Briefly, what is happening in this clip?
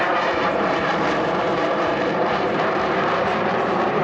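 Jet engines of a formation of F/A-18 Hornets flying overhead: a loud, steady roar.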